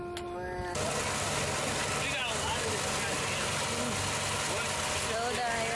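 A Honda outboard motor running steadily with the boat underway, over a wash of water and wind. Before it, a long held note breaks off abruptly about a second in.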